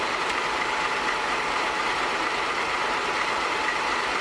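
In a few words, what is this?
diesel locomotive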